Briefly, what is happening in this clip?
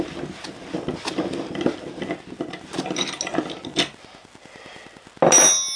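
Small metallic clinks and clicks as a tommy bar turns the screw of a bearing puller on a motorcycle steering stem.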